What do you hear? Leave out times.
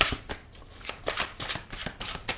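A deck of tarot cards being shuffled by hand: a run of short, irregular card clicks and flicks.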